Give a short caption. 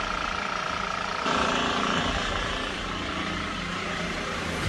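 Engine-driven portable water pump running steadily with a constant high whine over its engine noise, pumping out floodwater.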